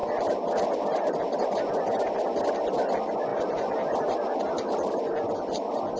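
Loud, steady rushing noise with a hum and scattered faint crackles.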